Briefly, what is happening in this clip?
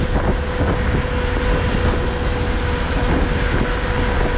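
Kaabo Mantis King GT electric scooter riding at a steady speed on a wet road: wind rushing over the microphone and tyre noise, with a steady, even-pitched whine from the hub motors.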